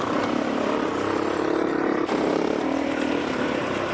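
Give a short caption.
KTM 500 EXC enduro motorcycle running at varying throttle on a muddy trail, its engine pitch rising and falling under a steady loud rush of wind noise.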